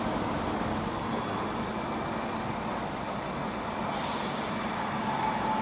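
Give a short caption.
A convoy of MAN emergency trucks and vans driving slowly past, their diesel engines running steadily and swelling as a heavy truck passes close.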